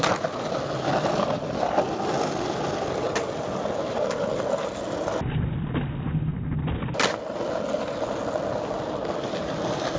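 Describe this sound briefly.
Skateboard wheels rolling on asphalt with a steady rumble, broken by a few sharp clacks of the board popping and landing in flatground tricks.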